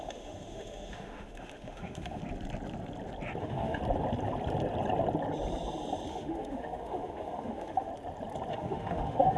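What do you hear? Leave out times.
Underwater sound heard through a GoPro's waterproof housing: a steady, muffled rush of water with scuba divers' exhaled bubbles gurgling.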